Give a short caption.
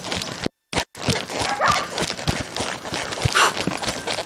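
A horse's hoofbeats on a soft dirt arena as it is ridden at a trot, a string of short dull thuds.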